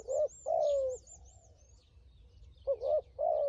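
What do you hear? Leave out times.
Spotted dove cooing over and over in short phrases of two to four low coos with brief pauses between: a decoy dove calling to lure wild doves down to a trap. Faint small-bird chirps sound higher up.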